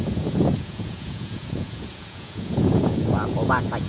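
Wind buffeting the microphone, a low rumble that swells and eases. A voice speaks briefly near the end.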